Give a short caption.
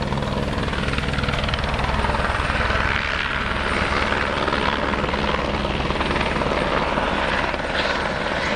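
Helicopter running steadily and loud, with the rapid, even beat of its rotor blades.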